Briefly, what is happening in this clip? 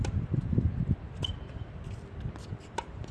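Tennis ball struck by rackets during a doubles rally on a hard court.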